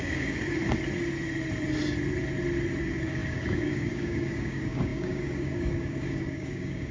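A steady mechanical hum with a faint high whine over it, from the workshop's running pressing equipment, with a few faint clicks as the trousers are handled.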